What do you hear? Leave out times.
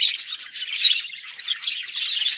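A flock of budgerigars chattering, a continuous dense mix of warbling chirps and calls.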